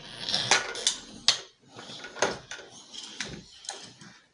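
Scattered light knocks and clatter of plastic toys and a wooden crib being handled and bumped by small children, several sharp knocks about a second apart.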